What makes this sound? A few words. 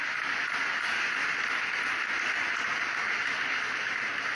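static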